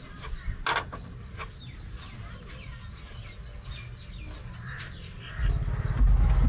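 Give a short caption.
Sharp metallic clicks and knocks of a spanner working a bolt on the underside of a truck, with faint bird chirping behind.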